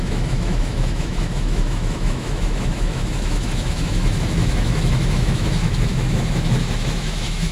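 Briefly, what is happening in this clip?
Automatic car wash heard from inside the car: water spray and wash machinery running over the windshield over a steady low hum.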